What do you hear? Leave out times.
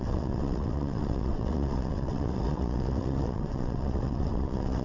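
Steady wind and road noise of a BMW 330i driving at speed, the wind rushing over the camera's microphone.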